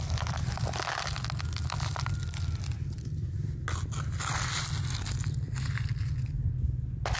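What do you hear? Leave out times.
A plastic toy shovel digging into a gravel pile: repeated scrapes and crunches of small stones and dirt, some tipped into a plastic toy dump truck, over a steady low hum.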